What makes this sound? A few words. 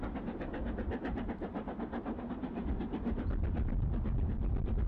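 steam locomotive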